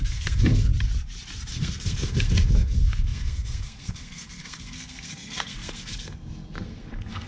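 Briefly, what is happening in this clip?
Hand wet sanding: wet-and-dry sandpaper on a pad rubbed back and forth in quick strokes over a primed plastic motorcycle mudguard, flatting the primer with water.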